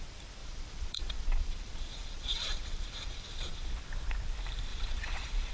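Hands handling a GoPro camera and nearby gear: a few sharp plastic clicks and rustles, over a steady low rumble of wind on the microphone.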